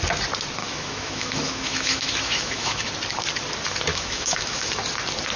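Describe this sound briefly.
Pekingese puppy licking and smacking at a Churu paste treat squeezed from its tube: a quick, uneven run of mouth smacks and clicks.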